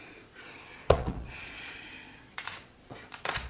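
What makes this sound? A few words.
breathing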